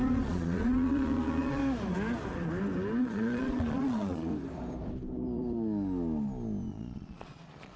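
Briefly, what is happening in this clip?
Arctic Cat snowmobile engine revving up and down again and again in deep powder.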